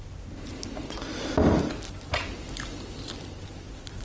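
Water trickling faintly from a glass bottle into a small sample vial. About one and a half seconds in there is a single sharp knock as the glass bottle is set down on the table, followed by a few light clicks from the vial being handled.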